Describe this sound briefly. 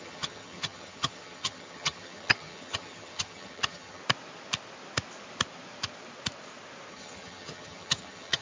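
Stone pestle pounding red chilies and garlic in a stone mortar.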